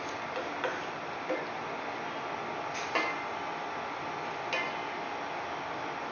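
Wooden spatula stirring squid in a stainless steel pan, scraping and knocking against the metal every second or so, the loudest knock about three seconds in, over a steady hiss of the pan cooking.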